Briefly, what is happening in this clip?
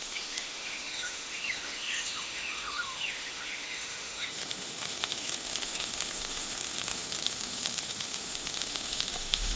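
Butter and meat sizzling in a hot frying pan on a canister gas stove, the sizzle coming and going in stretches.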